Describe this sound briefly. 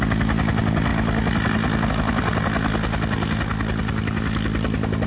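Bell UH-1 Huey helicopter running on the ground before takeoff, its main rotor giving a fast, steady chop over the steady hum of the turbine.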